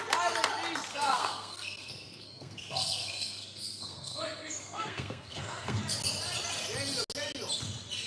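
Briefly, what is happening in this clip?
Basketball bouncing on a hardwood court during live play, with repeated short knocks of the ball in a large gym hall, amid players' and spectators' voices.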